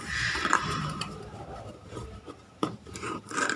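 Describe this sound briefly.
Cardboard shipping box being handled and pried open by hand: the cardboard rubs and scrapes.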